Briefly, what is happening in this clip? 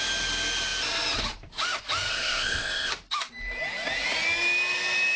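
Milwaukee cordless drill with a twist bit boring into a countertop.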